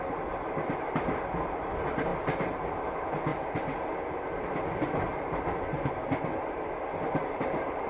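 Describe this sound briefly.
A moving train heard from inside the carriage: a steady rumble of wheels on rails, with frequent sharp clicks and clatter.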